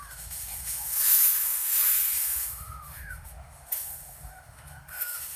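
Tall rice plants rustling as someone pushes along a narrow paddy-field bund. The rustle swells and fades in waves over a steady low rumble, and a few short bird chirps come through.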